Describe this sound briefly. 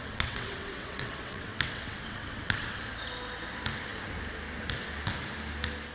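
Basketball bouncing on an indoor court floor as it is dribbled.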